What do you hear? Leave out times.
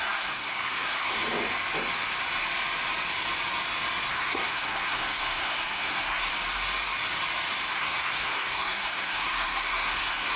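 Steady, loud hissing rush of an oil well blowout: oil and gas jetting uncontrolled out of the well at very high pressure, heard from a video played over a classroom TV's speakers.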